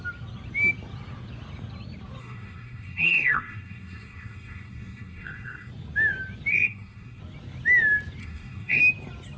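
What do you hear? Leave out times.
Ducklings peeping.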